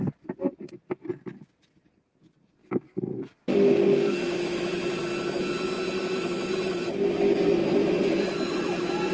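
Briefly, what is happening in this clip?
Light clicks and taps as G10 handle scales are handled on a wooden bench.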